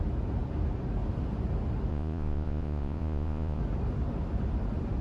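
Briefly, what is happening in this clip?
Toyota Land Cruiser 300 GR Sport driving at a steady speed: a loud, even rush of road and wind noise with a faint, steady engine hum underneath.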